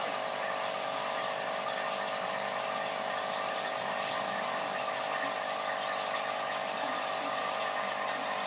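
A steady mechanical hum with a few fixed tones over a faint even hiss, unchanging throughout.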